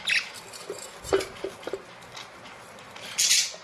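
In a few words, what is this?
budgerigar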